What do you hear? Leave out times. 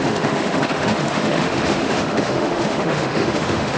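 7mm-scale (O gauge) model freight train, hauled by a model 8F locomotive, running along the track: a steady rumble of wheels and small motor, with faint clicking.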